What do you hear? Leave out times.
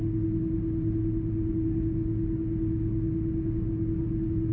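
Airbus A330-200 cabin noise: the jet engines and airflow make a steady drone with a constant hum-like tone running through it, unchanging in level.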